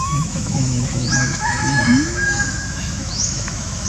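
Animal calls: two short, high, rising calls about two seconds apart, with a steadier, lower call between them.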